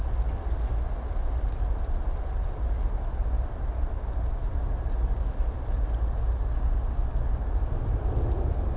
Tempelhofer Feld, Berlin - oak tree, leaves, wind and drone
leaves of an oak tree in the wind, intense drone from the autobahn / motorway because of wind from south west.
(PCM D50, Primo EM172)
Berlin, Germany, 17 December 2013